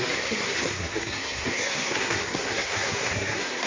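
Choppy dam water lapping and splashing around a wading angler's legs, a steady watery wash with an uneven low rumble of wind on the microphone.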